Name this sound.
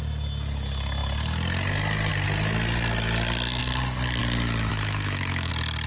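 tractor engine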